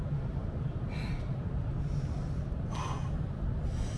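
A man breathing hard, with forceful hissing exhales about once a second, winded from a continuous bodyweight workout of burpees, push-ups and squats. A steady low rumble runs underneath.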